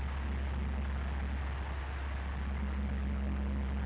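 Steady low mechanical rumble, with a faint hum over it that drops out for about a second midway.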